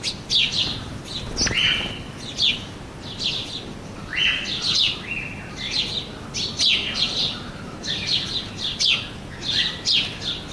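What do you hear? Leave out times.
Small birds chirping.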